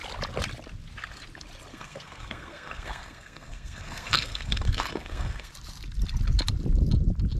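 Water trickling at the edge of a shell-covered beach at falling tide, with scattered sharp clicks and crunches of shells. A heavier low rumble builds in the second half.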